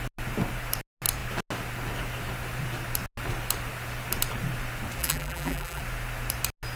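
Computer mouse clicking a handful of times, single sharp clicks a second or so apart, over a faint steady hum and room noise that cuts out briefly several times.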